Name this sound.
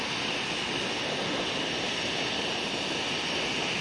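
jet engine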